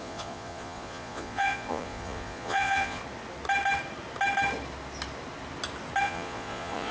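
Touch-screen key beeps from a car multimedia head unit as a stylus taps its on-screen buttons: about eight short, pitched beeps, several in quick pairs, starting about a second in.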